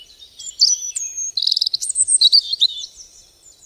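Birdsong: a series of high chirps and whistled notes with a fast trill, from more than one call, growing busier toward the middle and fading near the end.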